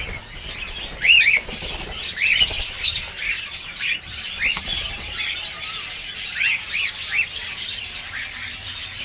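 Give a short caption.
Mixed aviary flock of cockatiels and lovebirds chattering: a dense stream of high chirps with many short rising calls repeated throughout, and some wing flapping.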